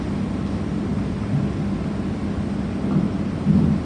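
Steady low rumble of room noise with a constant faint hum, and a brief louder low swell near the end.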